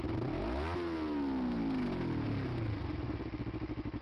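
Kawasaki Ninja 250R's parallel-twin engine breathing through a full Tyga exhaust system. It idles with an even pulse, is blipped once sharply about half a second in, and settles back to idle over about two seconds.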